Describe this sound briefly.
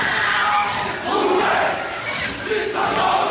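Haka performed by a group of high-school football players: many male voices shouting the chant together, with a few sharp impacts, over a cheering crowd in a gymnasium.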